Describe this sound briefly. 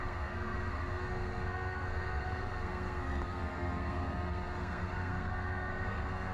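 Kawasaki Ninja 400 parallel-twin engine on track.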